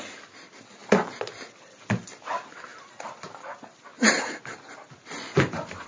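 A dog chasing a laser dot on a carpet: breathing hard, with irregular short sudden sounds from its lunges and pounces, the loudest about four and six seconds in.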